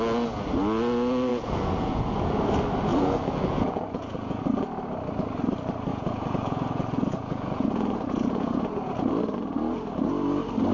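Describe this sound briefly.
TM Racing 300 two-stroke enduro engine being ridden on a dirt trail, heard from the rider's helmet.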